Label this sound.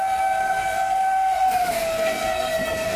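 train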